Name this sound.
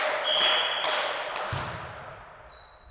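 clapping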